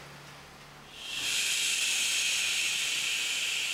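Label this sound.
hiss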